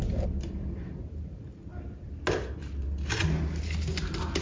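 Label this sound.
handling noise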